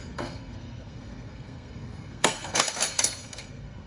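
Metal transmission parts clinking as they are handled on a bench: one light click near the start, then a quick run of about five sharp metallic clicks a little past halfway, over a steady low hum.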